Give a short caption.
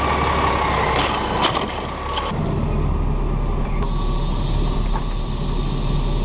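Automated side-loader garbage truck heard from its hopper: the diesel engine running steadily with clanks and rattles of the arm and hopper.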